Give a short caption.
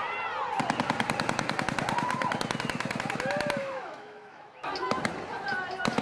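Crowd shouting and screaming amid police gunfire.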